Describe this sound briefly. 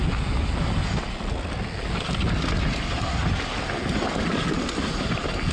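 Wind buffeting an action camera's microphone with the rumble of mountain-bike tyres rolling fast over a dirt trail, and frequent short knocks and rattles from the bike over bumps.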